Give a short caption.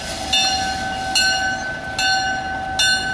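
EMD GP38-2 diesel locomotive's air horn sounding for a grade crossing.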